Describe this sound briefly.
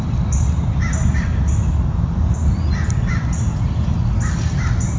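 Birds calling in the background.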